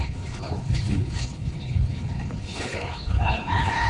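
A domestic animal gives a drawn-out call starting about three seconds in, over small birds chirping and brief rustles of feathers being pulled from a scalded chicken by hand.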